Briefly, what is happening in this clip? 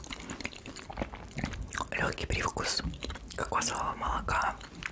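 Close-miked chewing of shrimp fried rice, with wet mouth noises and irregular bites. A metal fork digs into the rice in the pineapple shell.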